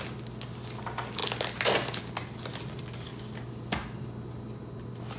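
Foil Yu-Gi-Oh! booster pack wrapper crinkling and rustling in the hands as cards are handled, in irregular bursts, with one sharp click about three and a half seconds in.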